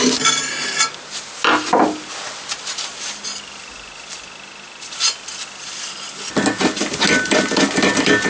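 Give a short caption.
Metal parts and hand tools clinking, clattering and scraping as an old brass blowtorch is taken apart on a wooden workbench, with short knocks and one brief metallic ring.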